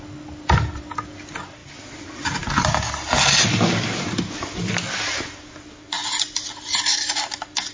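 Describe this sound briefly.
Handling noise from a subwoofer's metal amplifier plate and its circuit boards being turned over in the hands.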